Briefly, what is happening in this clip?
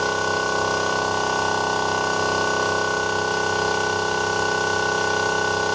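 12 V DC reciprocating-piston air compressor (TWO STAR HT25L-15A) running steadily as it pumps up a 25-litre air tank, working against pressure rising from about 75 to nearly 100 psi.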